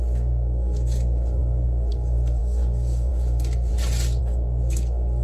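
Rustling of a small fabric bag and its paper wrapping as fingers dig through it, in several short bursts, over a steady low hum.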